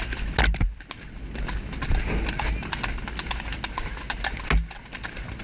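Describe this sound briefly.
Hoofbeats of a ridden horse cantering along a soft dirt woodland track, a quick run of muffled strikes.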